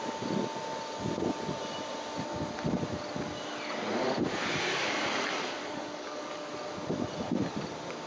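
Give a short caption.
Wind gusting on the microphone, with scattered knocks from handling the camera and a faint steady hum underneath; the aircraft engine is not running.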